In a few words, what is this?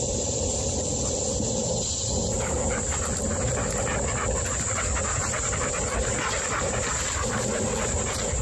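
dog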